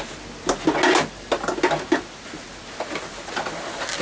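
Irregular light clicks and fabric rustles as the sewn fabric pouch is handled and drawn out from under a sewing machine's presser foot. The loudest rustle comes about a second in, and fainter ticks follow.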